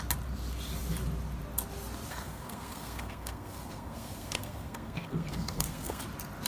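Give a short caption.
Small plastic kit parts of a Strandbeest model clicking and rattling as they are handled and pressed together: feet being snapped onto the legs. About a dozen sharp clicks come at irregular intervals over light handling noise.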